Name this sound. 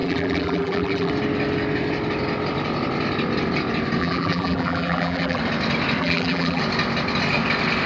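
truck engine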